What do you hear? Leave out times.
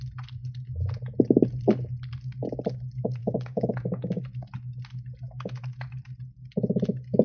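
Croakers calling underwater, heard through a hydrophone.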